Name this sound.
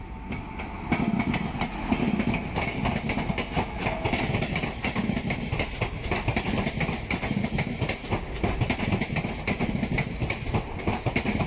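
passenger train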